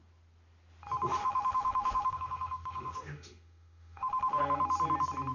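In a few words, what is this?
telephone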